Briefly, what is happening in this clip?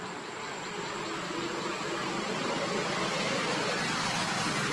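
Steady outdoor background noise that swells gradually louder, with a faint high insect buzz and a quick run of soft high ticks behind it.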